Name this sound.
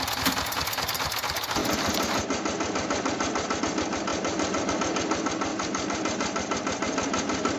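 small engine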